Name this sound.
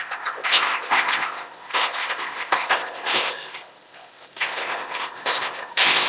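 shushing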